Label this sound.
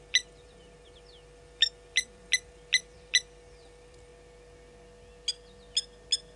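lapwing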